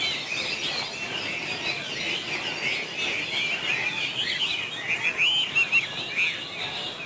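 Many caged songbirds singing at once: a dense chorus of overlapping high chirps and warbles, loudest about four and a half to six seconds in.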